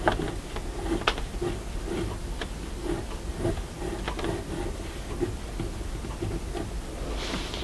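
Mechanical pencil drawing on paper: irregular short scratches and light taps as the lead makes quick sketch strokes, with a longer hiss about seven and a half seconds in.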